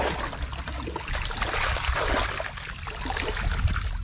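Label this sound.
mud digging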